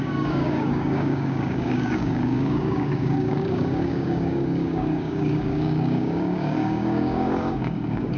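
Stunt motorcycle engine revving, its pitch rising and falling repeatedly.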